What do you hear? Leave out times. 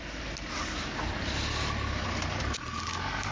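A large vehicle engine runs.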